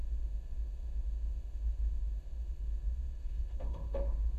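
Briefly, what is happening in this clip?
Off-road vehicle driving slowly on a dirt trail, heard from inside the cab: a steady low rumble of engine and tyres.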